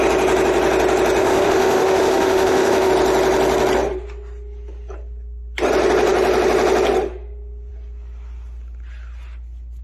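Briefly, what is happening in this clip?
Mini benchtop table saw with side belt sander, its motor spinning the blade and sanding belt with no load: a steady hum-whine.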